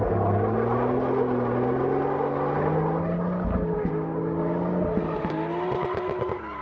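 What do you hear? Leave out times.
Turbocharged Toyota Chaser engine revving hard through a drift, with tyre noise.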